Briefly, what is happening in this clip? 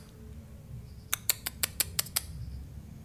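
Young, newly wild-caught scarlet minivet (sepah raja) in a cage starting to call.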